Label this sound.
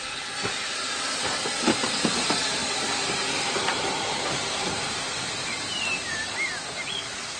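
steam locomotive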